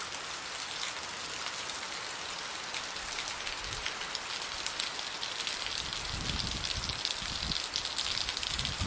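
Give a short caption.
Heavy tropical rain falling steadily, an even hiss of drops on leaves, water and pavement.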